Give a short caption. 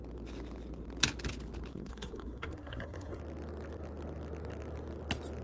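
A bento lunch box being packed by hand: soft scraping and rustling of food against the box, with a couple of sharp taps, over a steady low hum.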